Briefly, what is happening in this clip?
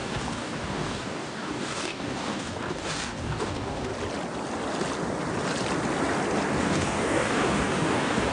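Ocean surf: waves breaking offshore and foam washing up over the wet sand in the shallows, a continuous rushing hiss that swells and eases as the waves come in.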